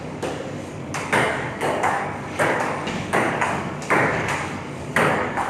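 Table tennis rally: the celluloid ball clicking sharply off the rubber paddles and the tabletop, about a dozen clicks at roughly two a second, starting about half a second in.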